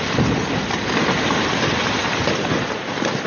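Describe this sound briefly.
Floodwater rushing with low noise.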